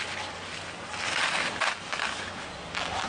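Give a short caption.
Handling noise of craft materials on paper: intermittent crinkling rustles and a few sharp clicks as beads and a gold ball chain are moved and laid down.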